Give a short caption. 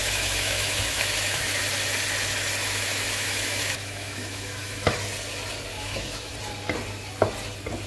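Pineapple, lemongrass and garlic frying in a pan with canned sardines in tomato sauce just poured in.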